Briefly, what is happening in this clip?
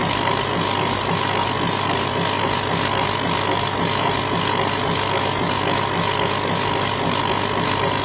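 Laser engraving machine raster-engraving a rubber stamp sheet, its head shuttling rapidly back and forth.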